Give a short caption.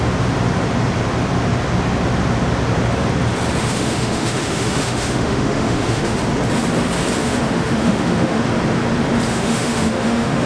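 Clear plastic bag crinkling in several short bursts as raw shrimp are bagged by hand, over a steady rushing noise with a low hum.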